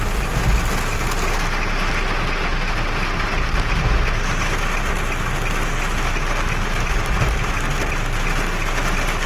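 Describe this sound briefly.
Heavy rain pelting a car's roof and windshield, heard from inside the cabin while driving, over a steady low rumble of engine and tyres on the wet road.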